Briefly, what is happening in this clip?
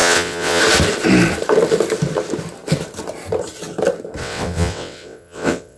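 Packing peanuts rustling and spilling as a cardboard shipping box is emptied, with cardboard boxes handled and knocked on a desk. Irregular rustling and scraping throughout, with sharp knocks.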